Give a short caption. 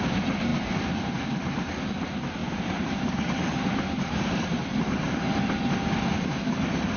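Train of empty flat wagons rolling past: a steady rumble of wheels on the rails.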